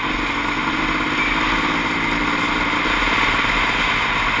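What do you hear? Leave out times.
Kawasaki KX500 two-stroke single-cylinder dirt bike engine running under way, its pitch rising and falling as the throttle opens and closes, over a steady rush of noise.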